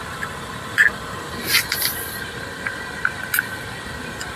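Plastic lug-nut covers being pushed by hand onto the wheel nuts of an alloy wheel: a few light clicks and a brief scrape as the caps seat, the sharpest click about three and a half seconds in.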